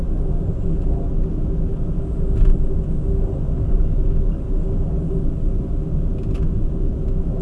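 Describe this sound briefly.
Amtrak passenger train running at speed, heard from inside the car: a steady low rumble of wheels on rail with a constant hum and a few faint clicks, as the train crosses a steel truss bridge.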